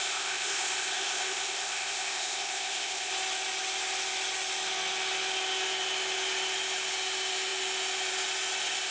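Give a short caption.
High-speed spindle of a CNC engraving machine running steadily, with a 60° engraving cutter cutting grooves in a clear plastic sheet: a steady whine made of several fixed tones over a wide, even hiss.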